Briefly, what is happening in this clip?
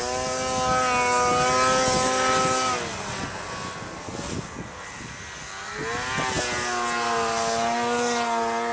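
Snowmobile engine running and revving as the sled climbs and carves through deep powder.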